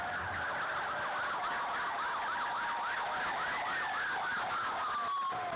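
Several police vehicle sirens sounding together as they pass, a slow wail overlapping a fast warbling yelp, with one tone sliding down in pitch toward the end as a vehicle moves away. A crowd cheers and claps underneath.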